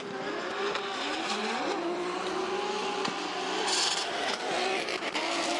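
Two BMW 3-series drift cars at full throttle in a tandem drift, their engines singing hard with the pitch swinging up and down as the drivers work the throttle. Their tyres squeal and scrub through the slide.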